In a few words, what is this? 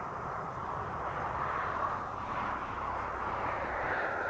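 engine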